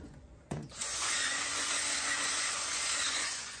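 Electric pepper grinder running for about three seconds, a steady whirring grind, preceded by a couple of clicks.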